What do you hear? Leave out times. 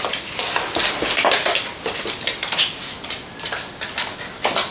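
Dogs' claws clicking, tapping and scrabbling on a wooden parquet floor as two small dogs play-fight, in quick irregular flurries.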